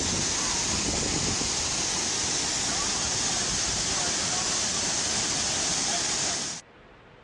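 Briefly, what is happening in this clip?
Waterfall pouring onto rock close to the microphone.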